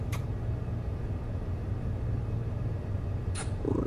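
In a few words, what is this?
dog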